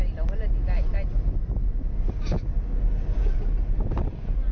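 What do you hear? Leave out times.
Steady low road and engine rumble inside a moving car's cabin.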